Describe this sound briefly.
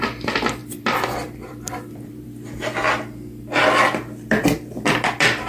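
A dog gnawing and crunching on a long bully stick.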